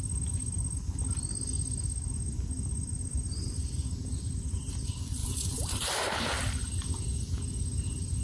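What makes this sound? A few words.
net splash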